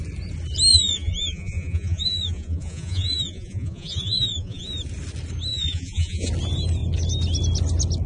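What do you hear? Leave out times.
Baby chicks peeping.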